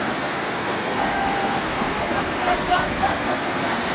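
Muddy floodwater rushing through a village street, a steady rush of water. Faint voices call out now and then in the middle.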